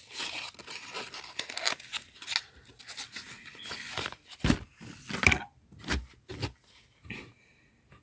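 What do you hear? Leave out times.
Kraft packing paper and cosmetic boxes being handled.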